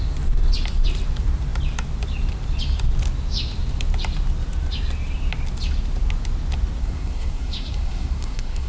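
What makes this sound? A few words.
sparrow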